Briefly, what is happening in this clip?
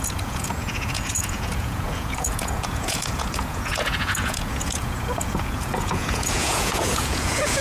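Chickens pecking at mixed seed in a plastic tub: irregular clicks and taps of beaks striking grain and the plastic.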